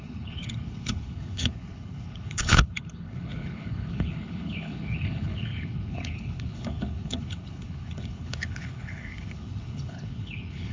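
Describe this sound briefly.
Small metal clicks and clinks of pliers working a cotter pin into a tie rod end's castle nut, with a few sharper metal knocks.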